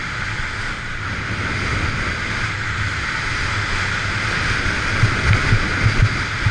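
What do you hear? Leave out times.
Skis sliding and carving over packed piste snow, a steady hiss.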